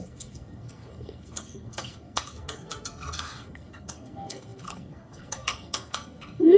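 Metal spoons clinking and scraping against ceramic bowls as two people eat, in light, irregular clicks. A person's voice starts near the end.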